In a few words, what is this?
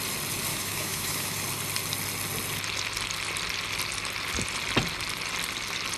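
boiling syrup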